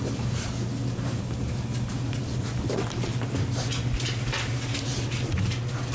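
Puppies' paws and claws pattering and clicking on the floor and rug as they move about sniffing, with a single thump about two and a half seconds in, over a steady low hum.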